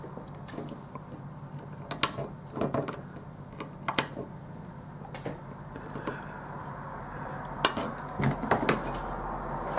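Scattered light clicks and taps of a small circuit board and hand tool being handled on a work mat.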